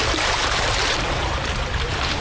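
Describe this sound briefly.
Wind rumbling on the camera's microphone over seawater washing against shoreline rocks.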